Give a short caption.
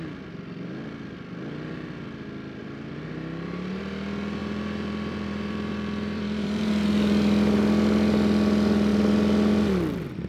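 Ducati Streetfighter V4 engine revved through aftermarket titanium exhausts for a decibel test.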